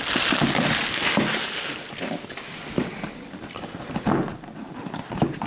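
Plastic shrink wrap crinkling as it is pulled off a board game box, then a few light knocks and taps of hands handling the cardboard box and its lid.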